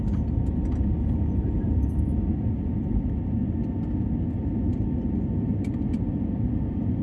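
Steady, loud low rumble of an airliner's engines and rushing air heard inside the cabin during the climb just after takeoff, with a faint thin steady tone over it.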